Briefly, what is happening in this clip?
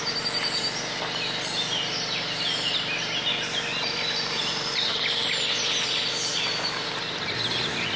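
Outdoor ambience full of small birds singing: many overlapping chirps and whistles, with a couple of rapid trills, over a faint steady hum.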